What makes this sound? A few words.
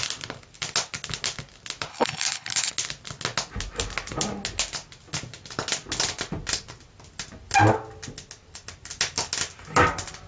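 wood fire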